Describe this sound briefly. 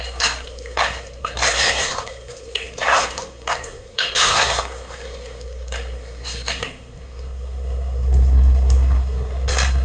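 Steel spoon stirring a thick curry in an earthenware pot, with irregular clinks and scrapes against the clay sides and rim.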